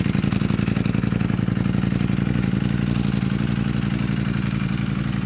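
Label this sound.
motorcycle engine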